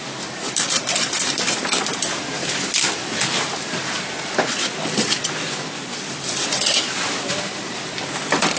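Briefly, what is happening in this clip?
Knife cutting through a rabbit carcass at the joints: faint, irregular clicks and snips, with a few louder ones.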